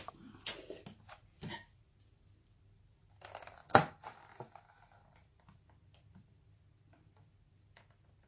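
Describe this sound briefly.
Small handling noises of plastic tubs and lids being moved: light rustles and clicks.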